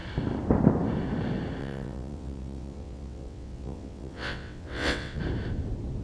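A person breathing close to the microphone, a few drawn breaths over a steady low rumble, with a heavier dull swell about a second in.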